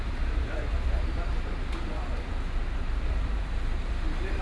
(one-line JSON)
{"title": "Löhrrondell, Löhrcenter, Koblenz, Deutschland - Löhrrondell 7", "date": "2017-05-19 15:00:00", "description": "Binaural recording of the square. Seventh of several recordings to describe the square acoustically. People on the phone, in front of a shop window next to a shopping mall. Rainy day, car sounds.", "latitude": "50.36", "longitude": "7.59", "altitude": "76", "timezone": "Europe/Berlin"}